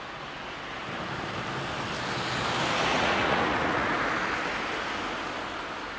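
An unseen vehicle passing by: a rushing noise that swells to a peak about three seconds in, then fades away.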